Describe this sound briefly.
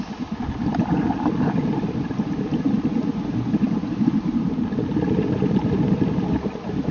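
Scuba diver breathing through a regulator, heard underwater.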